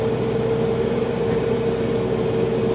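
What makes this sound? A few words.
backhoe loader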